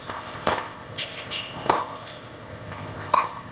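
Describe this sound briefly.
Tennis rally.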